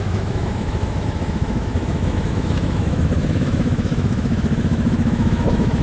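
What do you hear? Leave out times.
Motorcycle engines idling and running in street traffic, a steady low rumble.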